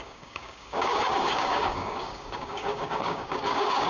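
A spoon scraping and stirring chopped vegetables around a Teflon frying pan, a rough run of quick scraping strokes that starts about a second in after a single sharp knock.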